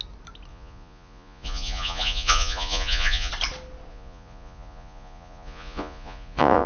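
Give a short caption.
Glassware and utensil sounds: a sharp clink.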